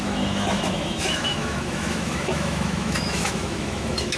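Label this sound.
vehicle engine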